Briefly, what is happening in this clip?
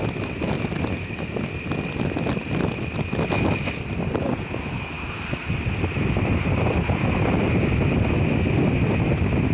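Wind rushing and buffeting over the microphone of a vehicle moving fast along a bridge, over the rumble of road and engine noise and a steady high whine.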